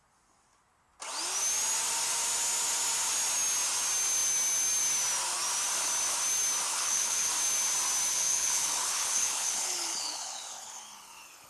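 Corded electric chainsaw switched on and running at a steady high whine, its pitch dipping slightly as it cuts through a log, then released and coasting down with a falling whine. A single knock near the end.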